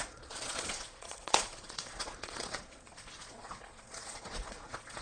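Crinkling and rustling of a diamond painting kit's packaging being handled, with a sharper crackle about a second in.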